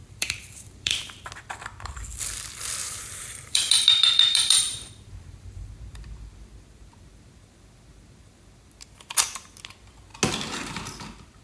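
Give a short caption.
Small hollow plastic toys handled over a tray of bead-covered slime: scattered clicks and a rustling hiss.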